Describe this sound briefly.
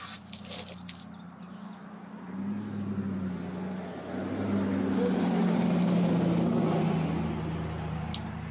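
A vehicle driving past.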